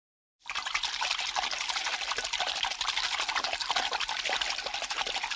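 Water spraying steadily from a hose onto a horse's wet coat during a wash-down, starting about half a second in after a short silence.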